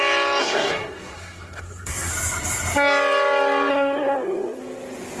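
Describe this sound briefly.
Diesel freight locomotive horns.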